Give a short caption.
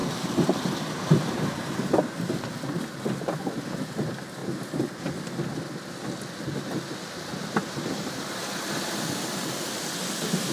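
Automatic car wash heard from inside the car: the wash equipment scrubbing and drumming on the body, with many sharp slaps and knocks.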